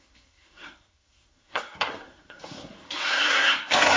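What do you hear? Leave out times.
A few knocks and clicks of tools against plywood.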